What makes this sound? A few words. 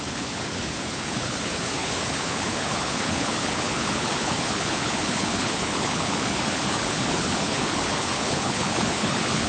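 stream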